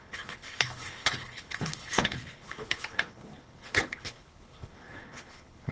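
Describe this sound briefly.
Small plastic model-kit parts clicking and tapping as they are handled and test-fitted: a scattering of light, irregular clicks.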